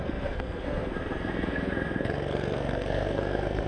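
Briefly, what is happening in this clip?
Kart's small single-cylinder four-stroke engine running close behind the seat, its pitch rising and falling with the throttle through the corners.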